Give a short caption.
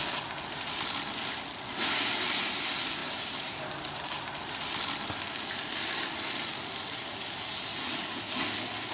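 Hamburger patties sizzling on a barbecue grill: a steady frying hiss with scattered small pops.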